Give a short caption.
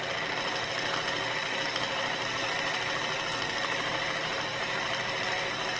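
Steady whir of the small DC electric motor inside a 1:6 scale 426 Hemi model engine, turning its pulleys and flywheel at a simulated idle speed.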